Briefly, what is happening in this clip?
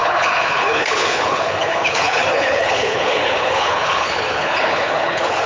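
Badminton rackets striking a shuttlecock in a rally, a string of sharp cracks at irregular intervals, with players' footwork on the court, in a large echoing hall.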